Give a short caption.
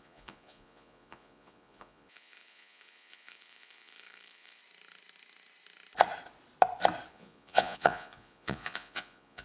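Fork tines pricking pizza dough against a metal pizza pan.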